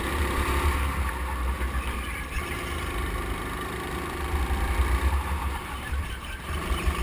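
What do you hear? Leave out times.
Go-kart running around the track, heard from a camera mounted on the kart.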